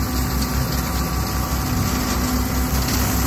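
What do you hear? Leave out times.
Kubota L3901 tractor's three-cylinder diesel engine running steadily under load while its rear Land Pride brush hog (rotary cutter) spins, mulching leaf litter, briars and small brush. A few sharp knocks are heard as debris hits the cutter.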